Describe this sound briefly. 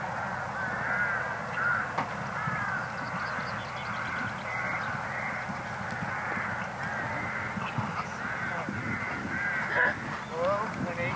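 A flock of birds calling from the trees, many short, arched, overlapping calls throughout, with occasional dull thumps underneath.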